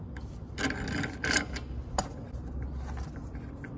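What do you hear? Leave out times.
Rusted, rounded-off bolt grating metal on metal as an extractor socket turns it out of an old wheel.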